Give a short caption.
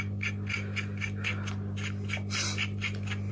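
An H4 LED headlight bulb clicking as its metal and plastic parts are twisted in the hands.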